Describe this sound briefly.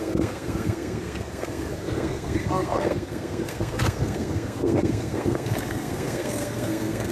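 Steady outdoor background noise with a low hum, and short, faint snatches of voices.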